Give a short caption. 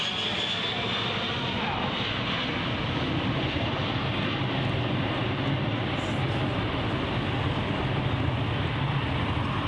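Boeing 747-400 airliner's four jet engines as it makes a low display pass and climbs away in a banking turn: a steady loud rush with high whines that slowly fall in pitch.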